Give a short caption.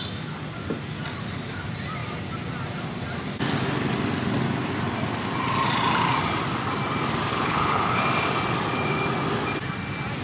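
Steady street traffic noise from passing vehicles, with indistinct voices talking nearby.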